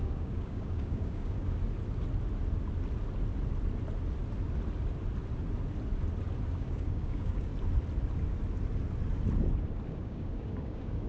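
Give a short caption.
Steady rush of flowing river water, with wind rumbling on the microphone.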